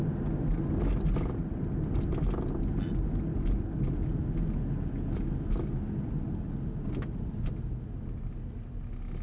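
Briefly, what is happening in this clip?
Steady road and engine rumble inside a moving car's cabin.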